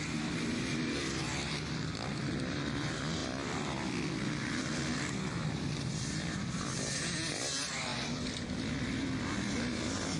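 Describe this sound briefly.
Motocross motorcycle engines revving hard and easing off as the bikes ride a dirt track, the pitch rising and falling over and over.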